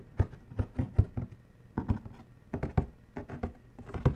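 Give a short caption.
Fingertips tapping quickly and irregularly on the lid of a cardboard shoebox.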